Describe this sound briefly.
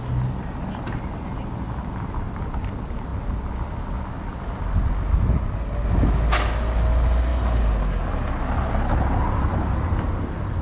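Street traffic noise.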